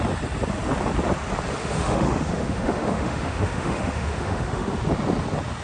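Wind buffeting a microphone that is moving through street traffic, with the engines of the surrounding motorcycles running underneath.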